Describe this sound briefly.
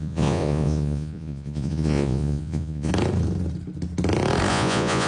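Motorcycle engine idling while the throttle is blipped over and over in quick short revs.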